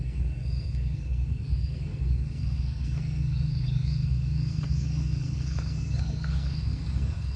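Forest ambience: a short high-pitched call repeating about twice a second, over a faint steady high drone and a low rumble.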